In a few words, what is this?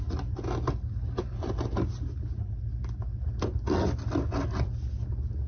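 cardboard box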